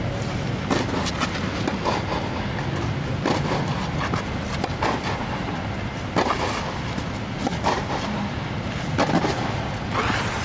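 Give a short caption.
Tennis rally on a clay court.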